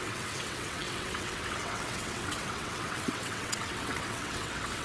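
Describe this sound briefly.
Steady hiss of background noise.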